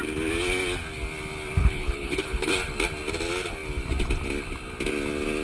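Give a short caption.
2005 Yamaha YZ250 two-stroke dirt bike engine, revving up and falling back again and again while being ridden. There are several heavy thumps from bumps in the trail.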